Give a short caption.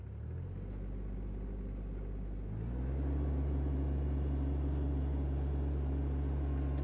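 Kubota compact tractor's diesel engine coming up to speed and running steadily under load as it pulls a single-bottom moldboard plow through hard, long-unplowed sod.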